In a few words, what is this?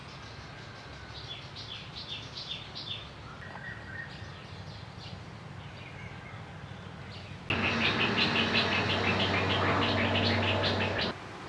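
rain and birds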